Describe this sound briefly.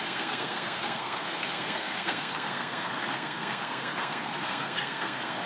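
Hailstorm: hail and rain coming down steadily on a lawn, a dense even hiss with a few scattered small ticks of stones striking.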